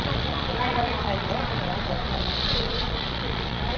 Xinyi Rd., Shengang Township - Walking in the market
Walking in the market, Traffic sound, Vendors, motorcycle
Changhua County, Taiwan, 15 February 2017